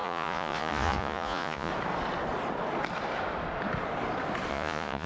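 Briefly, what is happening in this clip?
Ice hockey play heard close up at ice level: skate blades scraping and carving the ice in a steady rasping noise, with a few sharp knocks of sticks or puck, over the hum of an arena crowd.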